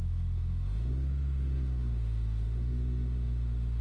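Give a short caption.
2004 Acura RSX Type-S's 2.0-litre four-cylinder running through an Invidia Q300 exhaust under acceleration.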